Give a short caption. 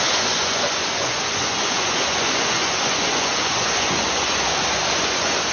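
Waterfall pouring into the lake, a steady even rush of falling water.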